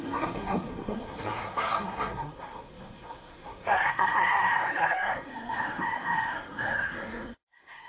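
Gamecocks crowing and clucking, with several calls overlapping and a loud crow starting about four seconds in. The sound drops out completely for a moment near the end.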